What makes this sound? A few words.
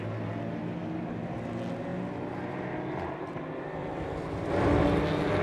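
engine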